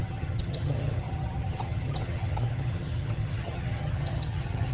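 Computer mouse clicking a few times, a pair of clicks, then single clicks, then another pair near the end, over a steady low hum. A faint high whine comes in near the end.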